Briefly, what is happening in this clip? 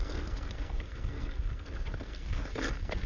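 Trek Remedy full-suspension mountain bike rolling down a rough trail: tyres crunching over loose ground, with scattered sharp clicks and rattles from the bike. A steady low wind rumble sits on the microphone underneath.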